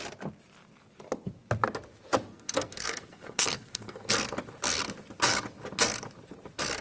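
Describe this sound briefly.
Hand socket ratchet clicking in runs of quick strokes as screws are tightened down; a long run first, a pause with only small clicks.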